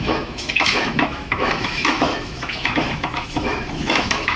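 Scattered light clicks and knocks at an irregular pace: the clatter of hands handling a wall-type air conditioner's indoor evaporator coil.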